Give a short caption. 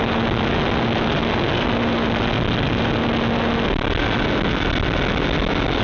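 RC model airplane's motor and propeller running with wind rush on the onboard camera's microphone, loud and distorted, with a steady whine.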